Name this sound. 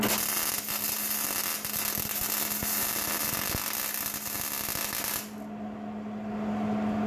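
welder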